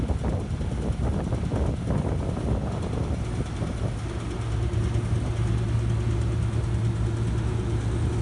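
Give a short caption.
Claas Mega 360 combine harvester running while cutting wheat.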